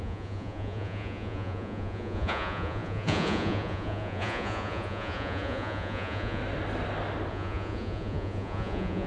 Golzheim, Düsseldorf, Deutschland, hall right - Düsseldorf, Ärztekammer Nordrhein, hall right
Inside one of the two main cube halls of the architecture. The sound of doors and steps reverbing in the high and huge glass and steel construction.
This recording is part of the exhibition project - sonic states
soundmap nrw - sonic states, social ambiences, art places and topographic field recordings